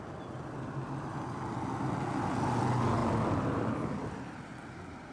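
A car driving past, its engine and tyre noise growing louder to a peak about halfway through and then fading away.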